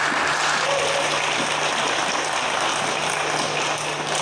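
Audience applauding in a tent, the clapping dying away near the end.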